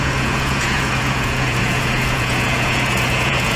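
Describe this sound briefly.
Electric kindling-cutting machine running: a steady motor hum under the hiss of its saw cutting boards into sticks as the rubber feed wheel pulls them through.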